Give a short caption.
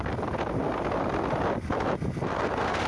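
Wind rushing over the microphone of a moving vehicle, with engine and road noise underneath.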